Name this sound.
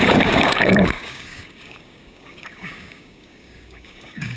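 ocean waves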